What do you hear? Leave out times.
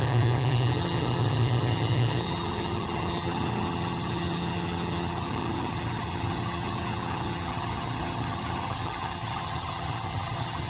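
New Holland TS6.125 tractor's diesel engine running under load while pulling a plough.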